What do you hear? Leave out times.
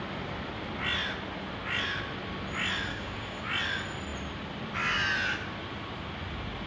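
A crow calling.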